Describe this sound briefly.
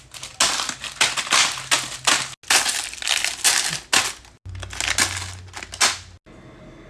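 Crinkling plastic and crunching as cookies are crushed and mixed by hand, in a string of short clips that start and stop abruptly.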